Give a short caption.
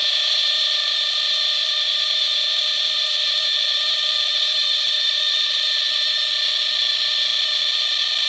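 Delta-Larm mechanical squealer horn of a mid-to-late-1960s Vulcan Autosonic Mk. SRO-4 photoelectric smoke detector sounding in alarm, set off by match smoke at its sensor.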